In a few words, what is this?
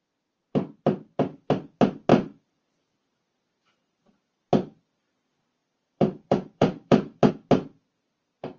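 clicking mechanism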